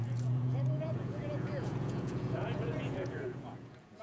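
A motor running with a steady low hum that fades out about three and a half seconds in, under people talking.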